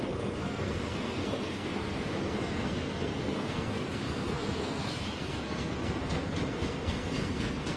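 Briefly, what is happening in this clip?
Freight train wagons rolling past in a continuous rumble, with wheels clattering over rail joints.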